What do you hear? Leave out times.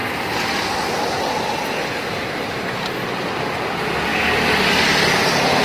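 Steady street traffic noise.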